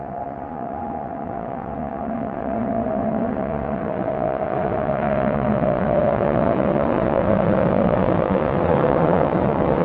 Sound effects > Vehicles
A large jet plane flies past from right to left 2
A large jet aircraft is performing an approach maneuver, recorded using a ZOOM F8N Pro recorder and a RODE NT-SF1 microphone. The recorded signal has been converted to stereo.
airlines, airplane, airport, engines, flight, fly, jet, landing, maneuver, noise, takeoff